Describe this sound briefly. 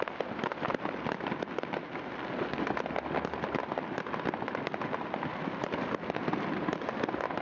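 Many fireworks and firecrackers going off at once across a city.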